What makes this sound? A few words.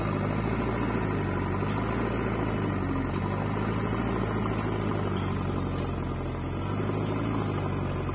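backhoe loader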